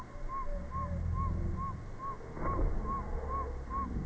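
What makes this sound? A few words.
spring rider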